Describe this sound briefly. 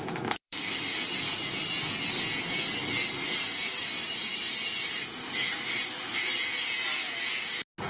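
Steel plough disc being worked at a charcoal barrel forge: clatter and scraping as it is handled.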